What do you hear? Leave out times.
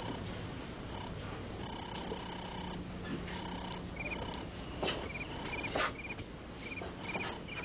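Crickets trilling in repeated on-off bursts of high chirping, as night ambience. A few sharp clicks sound over them.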